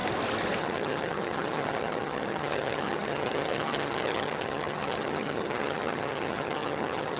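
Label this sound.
water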